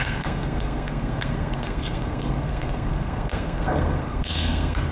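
Clear plastic protective film crackling and crinkling as it is handled and peeled off a new smartphone: a series of sharp crackles, with a longer rustle about four and a half seconds in.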